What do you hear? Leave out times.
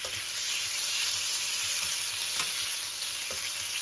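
Sliced chicken breast sizzling steadily in hot oil in a nonstick wok, stir-fried with a plastic slotted spatula that scrapes and taps against the pan in short scattered clicks.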